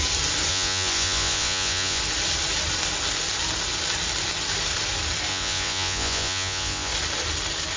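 Oats, spinach and paneer batter sizzling steadily in hot oil in an iron kadai, the sizzle starting suddenly as the batter is dropped into the pan.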